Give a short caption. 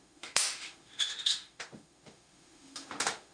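Close handling noises: short rustles of clothing and movement with several sharp clicks and knocks.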